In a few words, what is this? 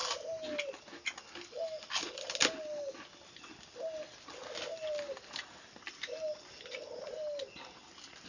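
dove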